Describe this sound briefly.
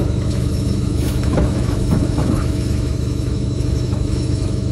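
A few faint knocks and clicks of a plastic gas can being handled while the sawmill engine's fuel tank is refilled, over a steady low hum and faint insect chirping.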